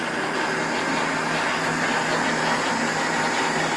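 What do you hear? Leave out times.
WEISS WBL290F bench lathe running with its feed engaged for thread turning: a steady mechanical hum and whine of the spindle drive and gearing.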